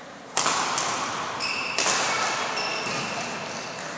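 Badminton rally: racket strings hitting the shuttlecock with sharp cracks, two loud hits about a second and a half apart and a lighter one between, each ringing on in the large hall. Brief high-pitched squeaks of shoes on the court mat come in between.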